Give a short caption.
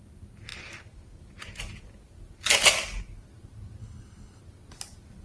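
Small hard plastic objects being handled: a few faint clicks.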